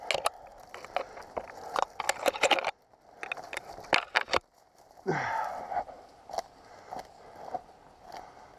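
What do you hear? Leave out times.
Dry twigs and brush scraping and crackling against a person moving through scrub undergrowth, with many irregular sharp snaps and clicks.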